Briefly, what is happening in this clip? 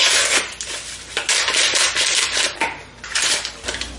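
Crinkling and tearing of a Jell-O vanilla instant pudding mix packet being opened by hand.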